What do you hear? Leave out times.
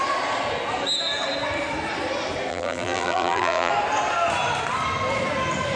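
Basketball game in a gym: many spectators' and players' voices shouting and calling over the court, with the basketball bouncing on the hardwood floor.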